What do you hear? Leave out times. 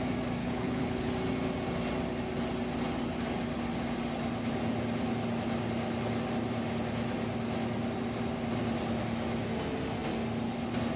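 Mercedes-Benz O345 Türk city bus's diesel engine running steadily, a constant hum with only slight shifts in pitch.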